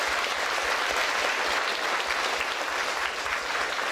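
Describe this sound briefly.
Audience and performers applauding, steady sustained clapping.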